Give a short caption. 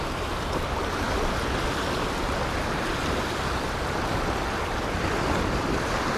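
Sea surf washing against a rock jetty, a steady loud rushing noise, with wind rumbling on the microphone.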